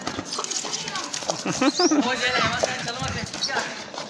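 A pitbull scuffling with a soccer ball on a hard deck: scattered knocks of paws and ball against the floor. About two seconds in, a wavering pitched vocal sound lasts about a second.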